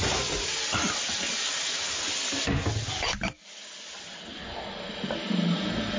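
Kitchen tap running into a stainless steel sink while a drinking glass is held under the stream and filled. There are a couple of sharp knocks a little under three seconds in, then a brief break before the running water resumes.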